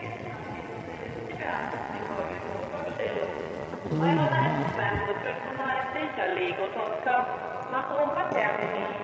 vienna, südbahnhof - vienna, suedbahnhof
cityscape vienna, in the south railwaystation, announcements, people - recorded summer 2007, nearfield stereo recordings
international city scapes - social ambiences and topographic field recordings